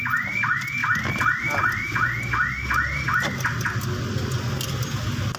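Car alarm siren giving a fast repeating chirp, each rising and dipping back, about three a second, which stops after roughly three and a half seconds.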